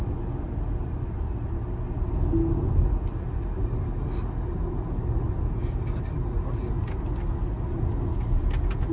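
Road and tyre rumble inside the cabin of a moving Tesla Model Y dual-motor electric car, steady and low with no engine note. A few brief faint tones come through about two and a half seconds in and twice near the end.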